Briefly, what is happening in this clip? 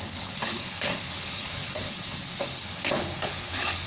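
Sliced onions frying in oil in a wok-style pan, sizzling steadily while a spatula stirs them, with frequent short clicks and scrapes of the spatula against the pan.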